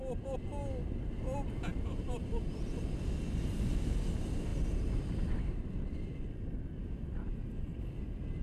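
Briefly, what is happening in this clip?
Airflow of a tandem paraglider in flight buffeting an action camera's microphone: a steady, loud rush of wind noise.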